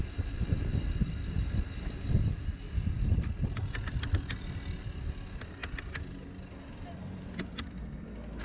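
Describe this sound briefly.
Wind and road noise from a cargo bike riding along a city street.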